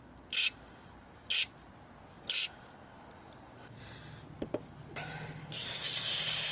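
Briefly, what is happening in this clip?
An aerosol can of carburetor cleaner spraying into the orifice of a diesel NOx sensor to flush out remaining carbon.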